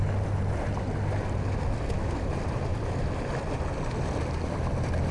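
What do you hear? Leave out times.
Water rushing steadily from a large canal spill pipe into the river, with a low rumble under the rush.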